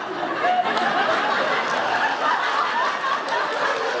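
Audience of many people laughing and chattering together in a room, without one voice standing out.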